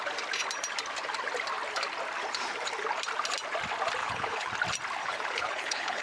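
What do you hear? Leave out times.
Fast, shallow irrigation canal water rushing and splashing in a narrow concrete channel, a steady noise with many short sharp clicks scattered through it.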